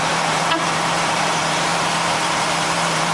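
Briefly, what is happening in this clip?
A 5-axis CNC router spindle milling a wooden workpiece: a steady whine from the spindle over the hiss of the bit cutting wood.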